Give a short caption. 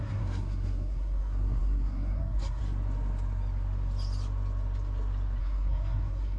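The boat's engine running steadily with a low drone, with a few short clicks and knocks from gear on deck.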